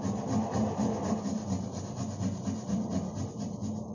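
Food being grated by hand on a stainless steel box grater: repeated scraping strokes, about four a second.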